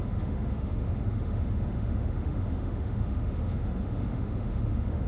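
Steady low rumble and hiss inside a car cabin: the engine idling with the heater fan blowing. A couple of brief faint clicks sound in the second half.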